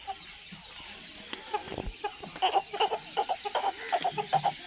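Aseel rooster clucking: a quick run of short clucks, about four a second, from about one and a half seconds in until shortly before the end.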